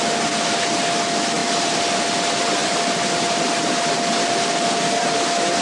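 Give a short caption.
Steady rushing hiss of a homemade soda-can alcohol stove burning with a ring of blue jet flames under a covered pot of water nearing the boil.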